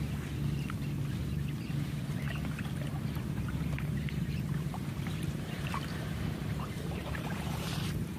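A low steady hum with scattered small splashes and clicks as a person wades slowly through a shallow, weedy pond.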